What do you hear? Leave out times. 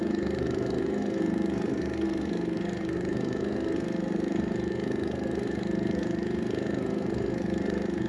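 A 16mm film projector running: a steady mechanical whir and hum with a fast, even flutter from its mechanism.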